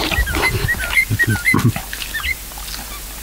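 Close chewing and mouth sounds of someone eating a bite of meat wrap, with a string of short, high whining calls from an animal during the first two-thirds.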